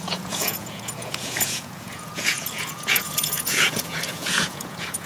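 Dog rolling and squirming on its back on a grass lawn: a run of short rustling swishes, loudest in the middle, dying away near the end as the dog settles.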